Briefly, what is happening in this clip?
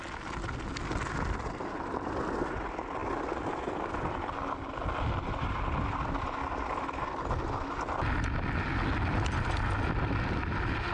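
Riding noise from a Varla Eagle One electric scooter on knobby off-road tyres running down a loose gravel trail: wind buffeting the microphone over the crunch of the tyres on gravel, with scattered small knocks and rattles.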